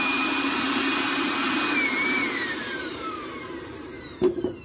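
Makita UB1102 electric blower, its brushed motor running steadily at full speed with a high whine while used as a vacuum. About one and a half seconds in it is switched off and winds down with a falling whine. A sharp knock comes near the end.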